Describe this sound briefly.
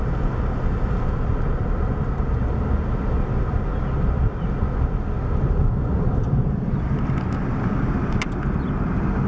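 Steady road and engine noise of a car driving at speed, heard from inside the cabin.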